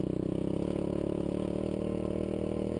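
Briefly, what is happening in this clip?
Zongshen 125cc single-cylinder four-stroke pit bike engine under way, revving up and falling back many times as the rider works the throttle, with a run of short, quick blips in the later part.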